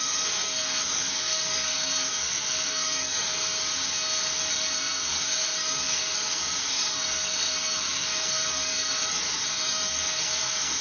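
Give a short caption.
CNC spindle running steadily while a small end mill cuts a round pocket into a brass plate: a continuous high-pitched whine and cutting hiss, with a fainter tone pulsing evenly under it.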